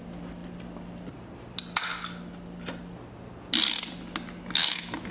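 Pipe wrench twisting the cap off a plastic Coca-Cola bottle: ratcheting, clicking turns of the tool, with three short hissing bursts about two, four and five seconds in.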